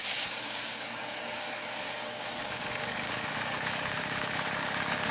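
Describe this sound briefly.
Vacuum cleaner running with a loud steady hiss of air sucked through a LEGO vacuum engine at full throttle.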